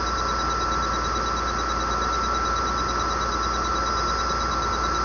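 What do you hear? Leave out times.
Steady hiss and low hum of a broadcast audio feed with no talk on it, with a constant high-pitched tone running through it.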